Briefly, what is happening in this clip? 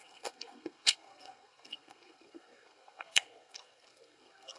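A person chewing crunchy food close to the microphone.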